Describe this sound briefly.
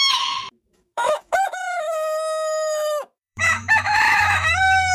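Roosters of different heritage breeds crowing one after another, about a dozen crows in a row.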